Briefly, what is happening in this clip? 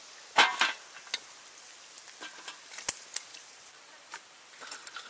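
Irregular sharp clicks and taps of metal tongs setting crisp deep-fried snake pieces down on a wooden board, the pieces knocking and crackling against each other.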